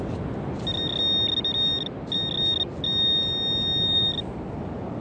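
Handheld metal detecting pinpointer probing a hole in beach sand, sounding a steady high-pitched alert tone in short broken beeps, then one longer held tone, then again near the end. It is signalling a metal target close by in the hole, which turns out to be a big nut.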